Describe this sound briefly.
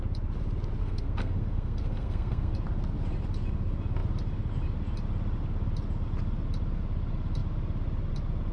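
Delivery motorcycle's small engine pulling away.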